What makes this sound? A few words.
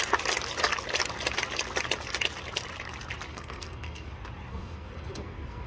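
applause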